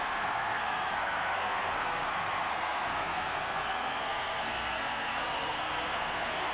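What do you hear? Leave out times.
Hockey arena crowd cheering and applauding, a dense steady roar of many voices.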